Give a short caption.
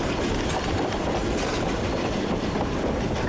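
Narrow-gauge train running, first heard from a moving wooden coach with the wheels clicking over the rail joints.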